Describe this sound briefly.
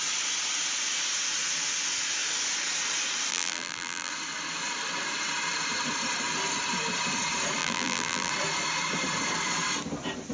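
GWR 1600 class pannier tank engine No. 1638 letting off steam.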